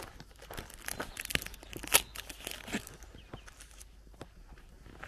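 Footsteps crunching on a gravel and dirt lane, irregular, with one louder crunch about two seconds in.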